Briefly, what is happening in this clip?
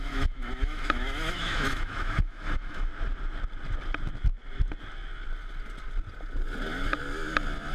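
KTM 150 SX single-cylinder two-stroke dirt bike engine revving hard at speed, its pitch rising and falling again and again as the throttle opens and shuts and it goes through the gears. Wind rush on the on-board microphone and knocks from the rough trail sound under it.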